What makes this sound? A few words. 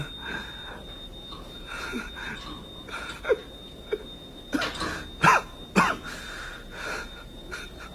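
human groan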